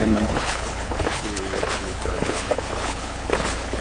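People's voices, briefly near the start and again about one and a half seconds in, over many irregular footsteps.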